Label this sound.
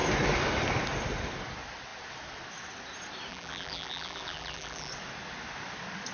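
train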